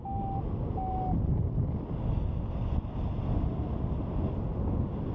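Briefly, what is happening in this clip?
Airflow rushing over the microphone in paraglider flight.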